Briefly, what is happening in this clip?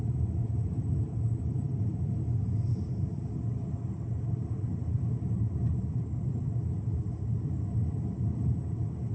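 Mercedes-Benz Actros 1853 truck running steadily at cruising speed, its diesel engine and rolling noise forming an even low rumble.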